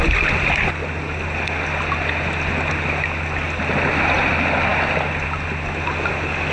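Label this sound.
kayak paddle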